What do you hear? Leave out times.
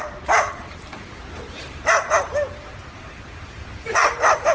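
White cockatoo barking like a dog.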